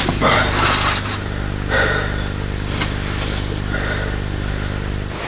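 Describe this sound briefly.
A person's breathing and short scuffs of hands, knees and clothing on rock and grit as he crawls through a low cave passage, over a steady low hum.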